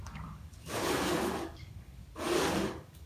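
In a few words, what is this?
breathing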